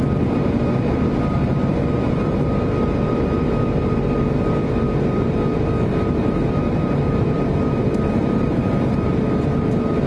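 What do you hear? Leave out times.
Airbus A340-600 cabin noise in the climb after take-off: a steady drone from its four Rolls-Royce Trent 500 turbofans, with a high whine that slowly falls in pitch.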